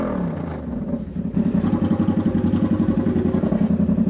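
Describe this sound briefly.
Yamaha MT-07's CP2 689 cc parallel-twin idling through an Orion full-system exhaust with a sample muffler held on by hand.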